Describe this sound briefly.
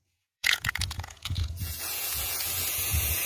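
Aerosol spray-paint can spraying paint onto a PVC-pipe phone stand.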